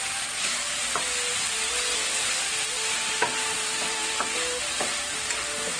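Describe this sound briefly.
Rice noodles, bok choy and chicken sizzling in a nonstick wok, the pan moistened with a little water so it won't burn.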